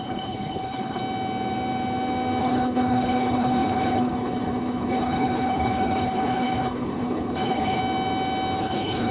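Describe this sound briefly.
Cat excavator engine and hydraulics working as the machine grades under automatic control, slowly growing louder.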